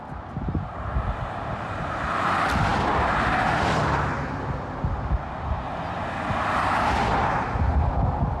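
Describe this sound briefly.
Cars driving past on the road one after another, their tyre and engine noise swelling and fading.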